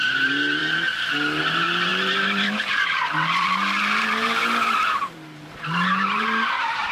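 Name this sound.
car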